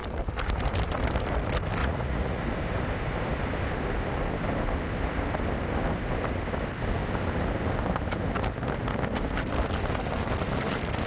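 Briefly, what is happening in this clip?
Steady road and wind noise of a car driving at speed, with wind buffeting the microphone.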